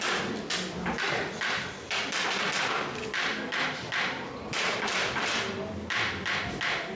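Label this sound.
knocks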